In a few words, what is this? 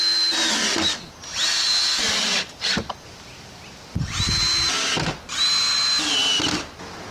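cordless drill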